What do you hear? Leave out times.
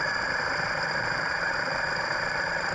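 Motorcycle engine idling as the bike creeps through slow city traffic, with the engines of the cars and buses around it and a steady high whine over all.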